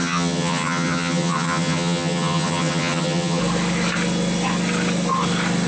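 Shop vacuum running steadily while it sucks up debris from a floor, with small bits ticking into the hose now and then. Underneath it, a Pulsar G450RN inverter generator runs under the vacuum's load, and the vacuum is the louder of the two.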